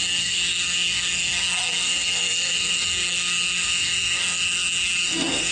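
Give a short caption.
Permanent-makeup machine pen buzzing steadily as its needle works pigment into an eyebrow, with a high-pitched whine.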